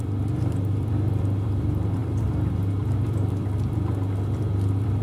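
Cut-away AEC six-cylinder diesel engine exhibit being turned over slowly by a drive motor: a steady low hum that comes up about half a second in, with faint light clicking from the moving valve gear.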